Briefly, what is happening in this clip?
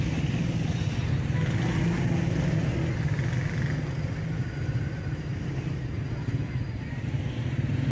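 Busy street noise: motorcycle engines running steadily under the chatter of a crowd of men.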